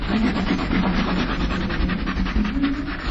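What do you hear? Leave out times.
Crayon scribbling on paper: fast back-and-forth shading strokes in a dense scratchy rub.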